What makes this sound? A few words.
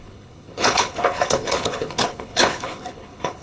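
door lock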